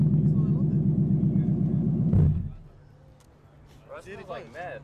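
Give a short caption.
Ford Mustang GT's 5.0 V8 running at a steady, loud idle close to its exhaust.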